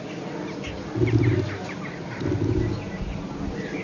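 Birds in the surrounding trees: small birds chirping, and two low cooing notes about a second apart, the louder sounds.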